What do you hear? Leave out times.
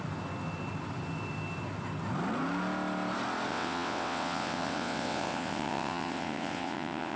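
Dodge Ram pickup's Hemi V8 rumbling at the starting line.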